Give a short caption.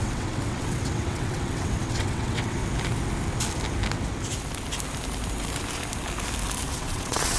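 Food sizzling and crackling as it cooks over heat.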